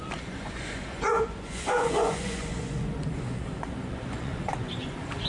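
A dog barking twice, about half a second apart, some one and a half seconds in.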